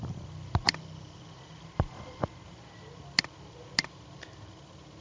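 Computer mouse clicking: several sharp, separate clicks spread over the first four and a half seconds, with two duller knocks about two seconds in.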